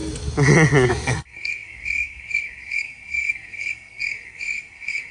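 Cricket chirping at an even pace, about two and a half chirps a second, over a silent background. It cuts in and out abruptly, like a spliced-in clip, after a moment of talk.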